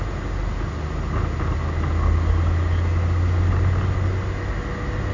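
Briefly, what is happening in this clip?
Yamaha DragStar Classic's V-twin engine running at cruising speed, heard as a steady low rumble mixed with wind rumble on an action camera's microphone.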